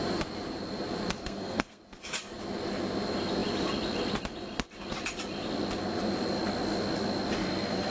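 Boxing gloves punching an Everlast heavy bag: scattered, irregular sharp hits over a steady background noise.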